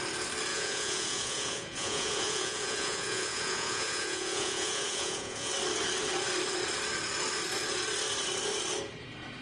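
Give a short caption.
Round-nose scraper cutting a spinning wood spindle on a lathe: a loud, steady scraping hiss over the lathe's running hum.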